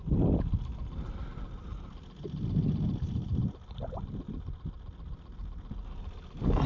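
Wind buffeting the microphone in gusts, three louder ones, with small waves lapping at a stopped boat's hull.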